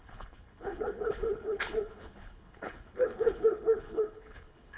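A dog barking in two quick runs of barks, each lasting about a second, with footsteps ticking along in between.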